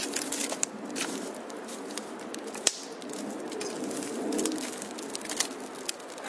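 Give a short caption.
Wood campfire in a stone fire ring crackling, with frequent sharp pops and snaps over a steady hiss.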